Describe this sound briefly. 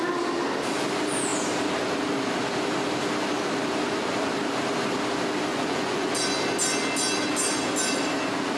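Small electric subway car running in from the tunnel and pulling into the underground station, with a steady rumble throughout.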